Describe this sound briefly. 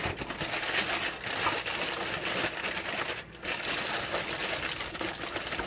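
Aluminium foil crinkling and crackling as hands crumple and press it into shape over a tart pan.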